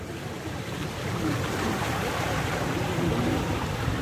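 Floodwater rushing and splashing as a scooter's wheels cut through shallow standing water, the wash building over the first couple of seconds and then holding steady.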